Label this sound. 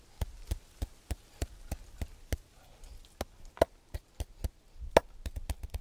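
massage slaps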